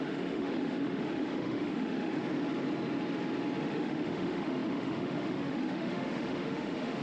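Compact tractor's engine running steadily while the tractor drives across a field, heard close from the operator's seat.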